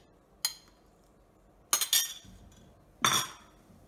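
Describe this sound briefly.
A metal spoon clinking against a small bowl and a stainless steel pot as lemon juice is spooned into boiled milk to curdle it for paneer.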